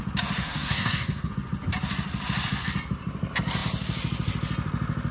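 A rake scrapes through crushed stone in four strokes about a second long, over a small engine running steadily.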